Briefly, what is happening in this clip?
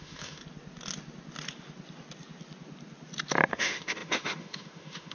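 Knife slicing through an Atlantic salmon's flesh along the backbone while it is filleted: faint scraping and small clicks.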